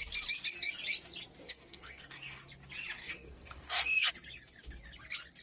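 Budgerigars chirping and squawking, with a quick run of chirps in the first second and one loud call about four seconds in.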